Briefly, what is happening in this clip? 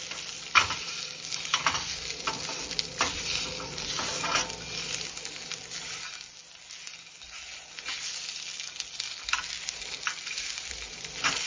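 Scrambled eggs sizzling in a small frying pan on an electric stove, with a plastic spatula scraping and tapping the pan again and again as they are stirred.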